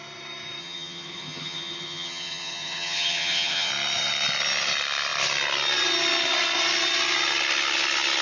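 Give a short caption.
Radio-controlled helicopter in flight.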